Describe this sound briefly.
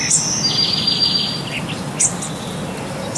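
Birdsong.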